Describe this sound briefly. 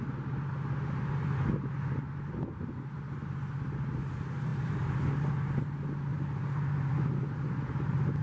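Freeway traffic rushing past alongside a Metrolink commuter train, with a steady low diesel-locomotive drone under the tyre noise.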